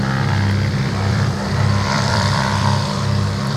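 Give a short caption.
Britten-Norman BN2 Islander's twin piston engines idling on the ground with their propellers turning.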